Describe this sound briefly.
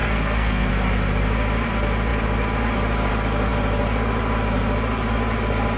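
Heavy diesel engine of earthmoving machinery running steadily under load.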